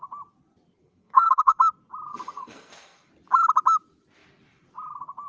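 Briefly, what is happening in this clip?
Zebra dove (perkutut) cooing: short, pitched coos repeated in irregular clusters.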